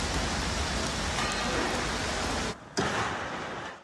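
Steady, rain-like rushing noise that drops out briefly near three seconds, comes back with a sharp start, then cuts off at the end.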